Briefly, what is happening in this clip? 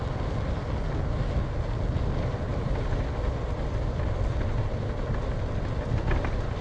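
Steady wind rumble on the microphone and road noise from a moving bicycle.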